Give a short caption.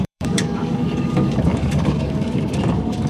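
Interior noise of a BKM 321 trolleybus under way.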